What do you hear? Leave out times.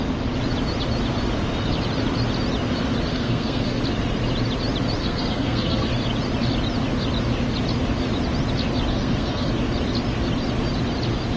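Outdoor ambience: a continuous chorus of high, rapid chirping animal calls over a steady low rumble.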